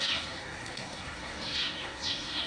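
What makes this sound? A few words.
songbird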